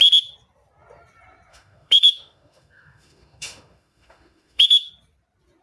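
A pigeon-calling whistle blown in four short, shrill blasts about a second and a half apart, the third one breathier. It is the owner's recall signal, calling a free-flying pet pigeon back to him.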